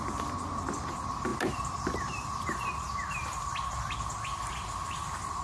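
Chorus of 13- and 17-year periodical cicadas, a steady high drone. A few short bird chirps come in about two to three seconds in, and a single sharp knock about one and a half seconds in is the loudest sound.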